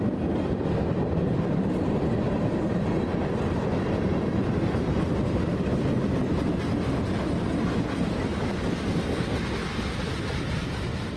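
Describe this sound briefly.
Freight cars of a CSX manifest train, gondolas and boxcars, rolling past with their wheels clattering over the rail joints. The sound is loud and steady.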